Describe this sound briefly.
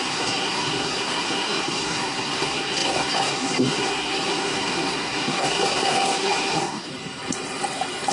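Bathroom sink tap running, with splashing as warm water is put on the face.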